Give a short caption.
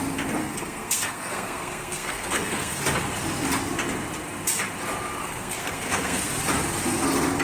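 Paint-roller finishing machine running.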